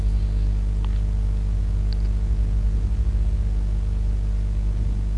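Steady electrical hum with a buzzing stack of overtones, and two faint ticks about a half and one and a half seconds in.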